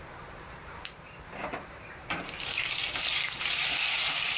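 Whole spices frying in hot oil in a kadhai: fairly quiet at first, then a loud sizzling and crackling sets in suddenly about halfway through as cloves go into the oil.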